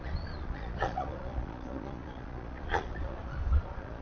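Dog barking twice, single barks about two seconds apart.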